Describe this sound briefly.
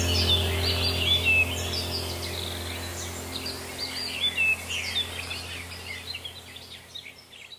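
Background track of birds chirping over a low, steady hum.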